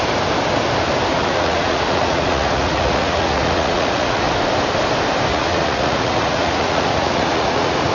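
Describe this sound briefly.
Rushing mountain stream: a loud, steady, unbroken rush of water.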